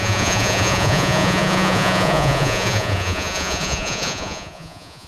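Kohler Command PRO V-twin engine on a truck-mount carpet-cleaning unit revving up a little higher, then switched off and winding down to a stop about three and a half seconds in, as the final step of its shutdown.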